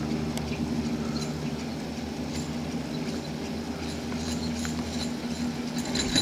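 The haul rope of a 1950s Gerhard Müller four-seat gondola lift runs over a tower's sheave train with a steady hum. Near the end comes a clatter of clicks as a cabin's screw-clamp grip rolls over the tower sheaves.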